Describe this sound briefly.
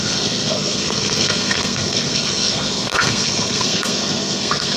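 Steady tropical rain falling, with about half a dozen sharp taps scattered through it.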